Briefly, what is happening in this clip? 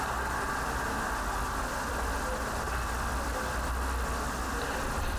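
Steady low background hum with faint hiss.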